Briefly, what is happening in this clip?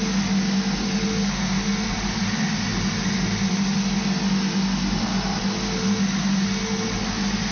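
Bench drill press running steadily while drilling holes in a steel tool holder.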